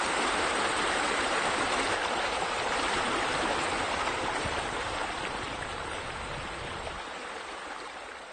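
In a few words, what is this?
water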